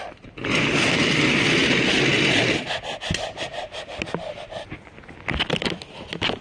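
Handling noise from toy trains and a camera against a leather sofa: a steady rushing hiss for about two seconds from about half a second in, then scattered scrapes, rubs and clicks.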